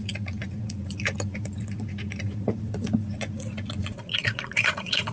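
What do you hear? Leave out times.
Close-up mouth sounds of eating thick cream: scattered wet chewing clicks and lip smacks over a steady low hum.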